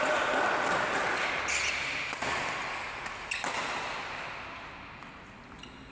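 Badminton rackets striking a shuttlecock during a rally: a few sharp cracks, the loudest about three and a half seconds in, over background noise that fades toward the end.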